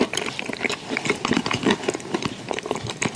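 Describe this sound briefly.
Close-miked wet mouth sounds of eating thick cream: sticky smacks and squelches in an irregular stream, with a few louder smacks. The metal spoon scrapes and clicks against the plastic tub now and then.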